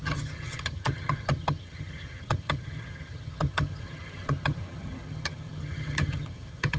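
Short, sharp clicks of a 2011–14 Ford Fiesta's radio buttons being pressed one after another to step through the radio's test mode, about a dozen presses with several in quick succession near the end, over a faint low hum.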